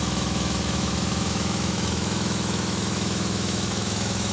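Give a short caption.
Small engine-driven water pump running steadily at an even pitch as it drains the ditch.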